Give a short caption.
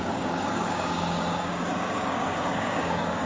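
FMWorld Star WS 8.0 tracked rice combine harvester running while it cuts and threshes rice.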